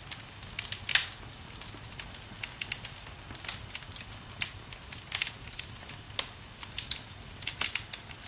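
Wood campfire crackling, with irregular sharp pops over a low steady rumble of the flames; the loudest pop comes about a second in. A thin steady high whine runs underneath, and everything fades out just before the end.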